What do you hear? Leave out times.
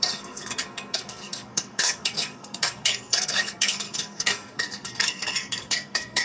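Metal pot lid played as improvised percussion with a wire whisk.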